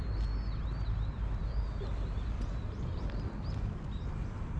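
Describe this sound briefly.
Small birds chirping in many short, quick calls over a steady low rumble.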